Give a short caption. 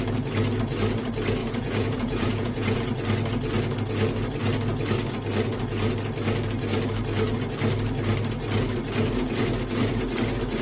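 Outsole stitching machine running steadily, its needle and awl stitching a leather sole to the welt of a shoe through the original stitch holes. It gives a rapid, even clatter over a steady motor hum.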